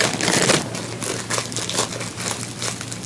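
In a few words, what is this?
plastic wrapper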